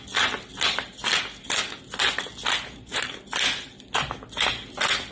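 A hand pepper mill being twisted over pork chops, grinding peppercorns in short rasping crunches, about two a second. It stops shortly before the end.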